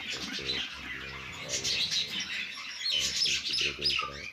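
Rose-ringed parakeet nestlings calling from a nest box: harsh, raspy calls repeated in quick succession. Low, murmuring voice-like sounds run underneath and pause for a moment past the middle.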